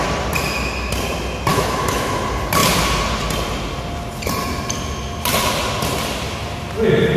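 Badminton rackets striking a shuttlecock in a rally: about five sharp hits, roughly a second apart, each echoing briefly in the hall.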